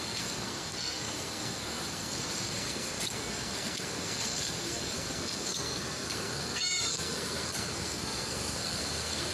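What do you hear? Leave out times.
Domestic cat meowing.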